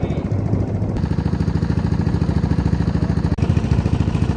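Small wooden boat's petrol engine running steadily under way, a fast, even chugging with a deep low tone.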